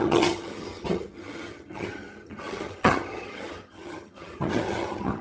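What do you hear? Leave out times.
A man breathing hard with loud, forceful exhales while doing burpees, with several thumps of bare feet and hands landing on an exercise mat.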